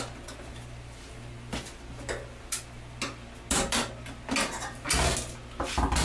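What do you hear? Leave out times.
Plastic clicks and snaps as a flat-blade screwdriver pries apart the clip-together plastic panels of a microwave door. A scatter of light knocks.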